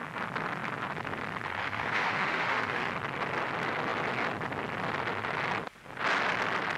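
Rushing explosion noise, the dubbed blast sound of an atomic bomb's fireball. It swells in, cuts out briefly about five and a half seconds in, then surges back.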